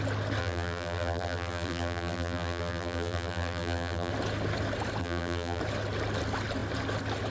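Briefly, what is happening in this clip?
Narrowboat engine running steadily with a loud low hum.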